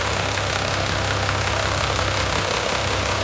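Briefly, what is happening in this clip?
Mitsubishi Fuso Fighter truck's 6D17 straight-six diesel engine idling steadily.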